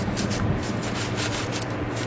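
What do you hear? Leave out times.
An applicator pad rubbed in quick back-and-forth strokes over a tooled leather belt, working dye into the leather.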